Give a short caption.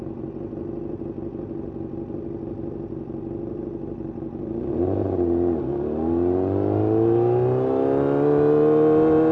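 Yamaha FZ6's inline-four engine under way.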